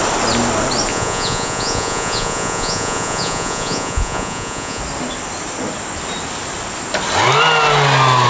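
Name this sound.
motor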